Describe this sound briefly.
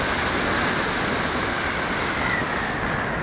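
Airflow rushing over the microphone of a keychain camera on a twin-motor electric RC plane in flight, with the thin whine of its electric motors under it. The rush stays steady.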